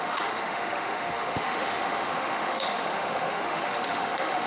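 Kitchen scissors cutting through a pan-fried green onion pancake, with about four sharp clicks and clinks of the blades against the plate, over a steady background hum.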